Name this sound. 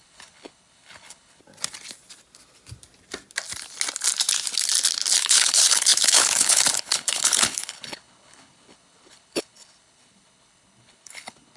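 card pack wrapper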